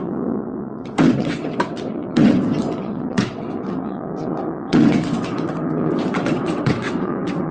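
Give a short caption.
A basketball bouncing and knocking, about seven irregularly spaced thuds.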